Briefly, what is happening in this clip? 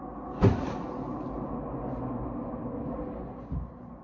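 Bags and clothes being handled and set down.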